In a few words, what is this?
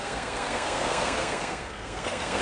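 waves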